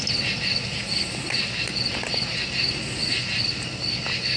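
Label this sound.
insect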